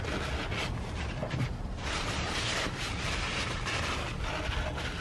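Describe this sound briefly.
A cloth rubbing and scraping in uneven strokes as it wipes a thin film of oil out of the plastic crankcase breather housing on the engine's valve cover.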